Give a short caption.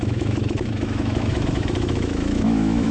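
Two-stroke GasGas dirt bike engine heard from on board while riding, revving up and falling back again and again as the throttle is worked along the trail.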